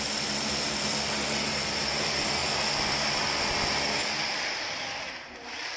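Hammer drill with a long masonry bit boring into a cement wall, running steadily with a dense rattling whine. It eases off about five seconds in as the bit is drawn back.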